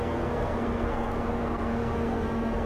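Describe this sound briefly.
Volvo B7TL double-decker bus running at a steady speed, heard from inside the passenger saloon: a constant low drone of engine and road with a steady whine, the bus's 'hoover', that sinks slowly in pitch.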